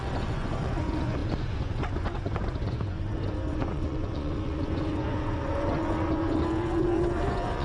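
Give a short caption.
Porsche 718 Cayman GT4's 4.0-litre flat-six with a modified exhaust, heard from inside the cabin while being driven hard on track.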